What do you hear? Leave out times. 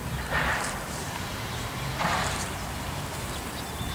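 Footsteps of the person carrying the camera, walking steadily.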